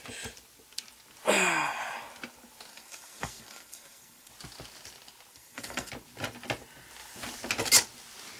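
Plastic clicks and rattles from handling a direct-drive washer's agitator parts while clearing out chunks of the worn, broken agitator dogs. One brief loud squeak falling in pitch comes about a second in.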